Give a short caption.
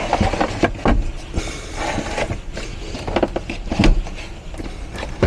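A hinged plywood electrical panel being folded down into a battery compartment by hand: scattered knocks and clicks of wood and cables being handled.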